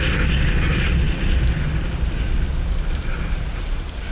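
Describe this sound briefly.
Wind buffeting a bicycle-mounted GoPro's microphone while riding, a steady low rumble with the hiss of the bike rolling over pavement.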